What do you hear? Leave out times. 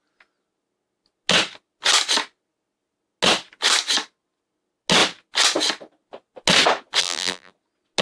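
Worker Seagull spring-powered foam dart blaster, with a 310 mm barrel and its long spring, fired repeatedly.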